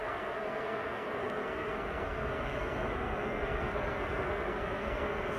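Snowmobile engine running steadily, a held engine hum with a low rumble building beneath it in the second half.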